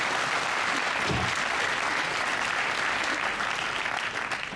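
Studio audience applauding and laughing, a steady wash of clapping that eases off near the end.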